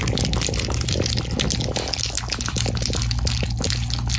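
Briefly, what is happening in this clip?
Four-week-old French bulldog puppies lapping and smacking at wet weaning mash in a stainless steel bowl: a continuous, irregular patter of small wet clicks and slurps, over a steady low hum.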